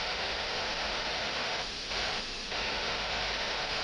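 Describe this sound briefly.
S-Box spirit box scanning through radio frequencies, giving a steady hiss of static between stations.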